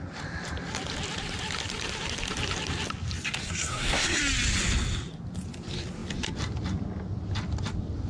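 Baitcasting reel casting a soft-plastic fluke: a sharp click about three seconds in, then the spool whirring for about a second, falling in pitch as it slows, and another click a couple of seconds later as the reel is re-engaged for the retrieve. Faint reel cranking over a low rumble.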